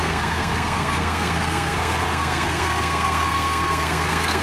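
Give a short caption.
LiuGong crawler bulldozer's diesel engine running under load as it pushes dirt with its blade.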